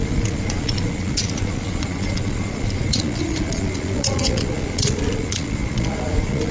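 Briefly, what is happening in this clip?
Scattered light clicks and taps of a small plastic-and-metal toy spinning top and its plastic parts being handled.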